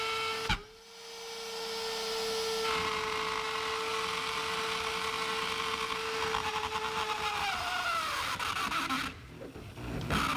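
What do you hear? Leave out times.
A hobby CNC router meant for wood, its spindle whining at a steady pitch as an end mill cuts into a thick aluminum block.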